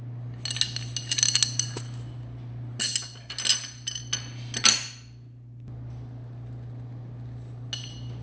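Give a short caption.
Clicks, clinks and light scrapes of a dual camera mount bar being handled and fitted to a mini tripod ball head and a mirrorless camera.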